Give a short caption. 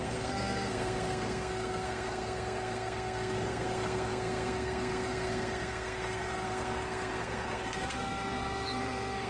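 Kubota U-30 mini excavator running steadily with a whine from its hydraulics as it drives on its rubber tracks. The pitch of the whine shifts briefly a few times as the load changes.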